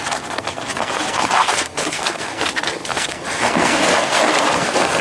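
Cloth and canvas rustling and rubbing as a fabric bundle is pushed down into a canvas rucksack, with scattered small knocks and clicks.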